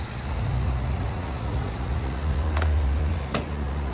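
A motor vehicle engine running, a steady low hum whose pitch shifts down a little partway through, with two short clicks near the end.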